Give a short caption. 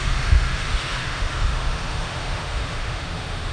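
ATR 72-500 turboprop's Pratt & Whitney PW127 engines and propellers running as the airliner taxis, a steady propeller drone.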